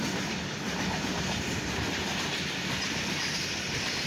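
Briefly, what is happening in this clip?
Loaded steel-coil freight wagons rolling past close by, their wheels on the rails making a steady, loud rolling clatter.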